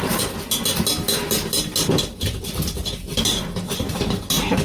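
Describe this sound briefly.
A wire whisk beating a thin batter of cornstarch, flour and water in a glass bowl, making quick, irregular clicks and scrapes against the glass as the batter is worked smooth and lump-free.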